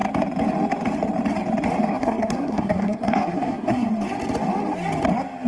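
Several motorcycle engines revved hard at once through tall straight exhaust pipes, held against the rev limiter so the note stutters, with sharp crackles and pops as flames shoot from the pipes.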